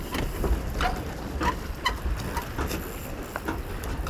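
Wind on the microphone and water moving along the hull of a small Puck-class keelboat sailing, a steady low rumble, with a few short squeaks scattered through it.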